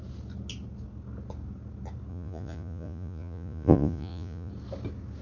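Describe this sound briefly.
Close-miked eating sounds: small wet clicks and squishes of fingers picking at rice and stew and of chewing.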